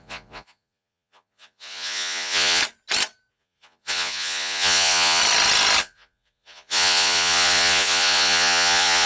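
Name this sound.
cordless drill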